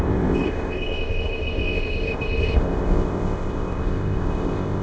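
Wind and road noise of a motorcycle ride at highway speed on a helmet-mounted action camera, with a vehicle horn sounding about half a second in, briefly broken, then held for about two seconds.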